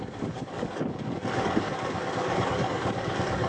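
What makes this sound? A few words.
boat engine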